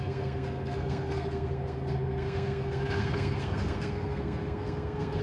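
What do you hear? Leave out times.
Cabin sound of a NABI 31 LFW transit bus under way: the drivetrain of its Cummins Westport ISL G natural-gas engine and Allison B300R transmission hums with a steady whine over road rumble, with occasional rattles and knocks from the body and fittings.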